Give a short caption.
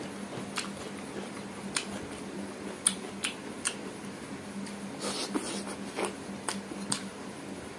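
Close-miked mouth sounds of someone eating by hand.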